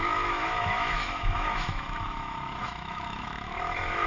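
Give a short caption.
Small pit bike engine running under load on a dirt trail, its revs rising and falling with throttle and gear changes.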